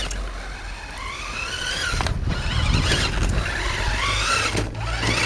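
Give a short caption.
Electric drive motor and gearbox of a radio-controlled toy Hummer H2 truck whining.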